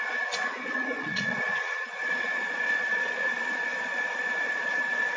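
Steady whirring of a small electric motor with a constant whine, with a few faint clicks in the first two seconds.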